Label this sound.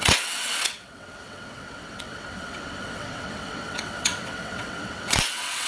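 impact wrench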